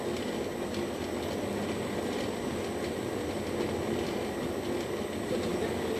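Food processor running steadily at high speed, its blade churning fish surimi paste.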